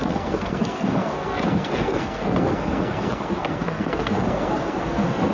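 River water rushing and rippling past a wooden river raft, with wind buffeting the microphone; a steady, even noise.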